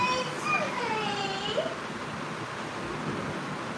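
A brief high-pitched voice in the background, gliding down and then back up over the first two seconds. After it there is only a steady room hum.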